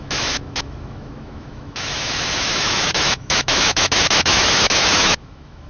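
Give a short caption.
Bursts of TV-style static hiss.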